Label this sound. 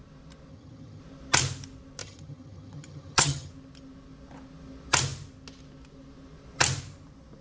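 rifle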